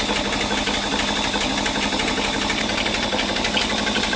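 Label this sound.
band saw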